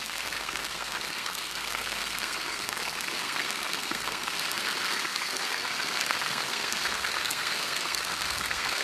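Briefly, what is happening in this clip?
Battered chicken drumsticks deep-frying in a wok of hot oil.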